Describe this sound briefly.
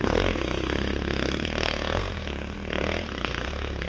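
A 450 four-stroke dirt bike engine revving hard under load as it climbs a steep hill.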